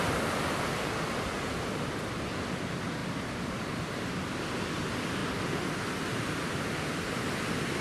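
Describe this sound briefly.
Ocean surf.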